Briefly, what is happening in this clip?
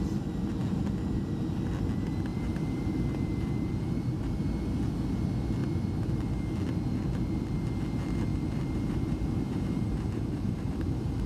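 Boeing 737-300's CFM56 turbofan engines heard from inside the cabin during the landing approach: a steady deep rumble of engine and airflow noise with a thin whine above it that drifts slightly in pitch.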